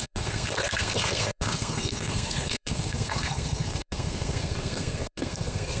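Pond water sloshing and trickling around a person wading chest-deep, a little louder about half a second in. The sound cuts out briefly about once every second and a bit.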